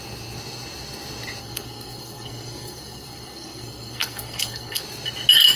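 A metal fork on a plate: a few light clicks, then a louder clatter near the end as the fork is set down, over a low steady hum. Faint eating sounds are mixed in.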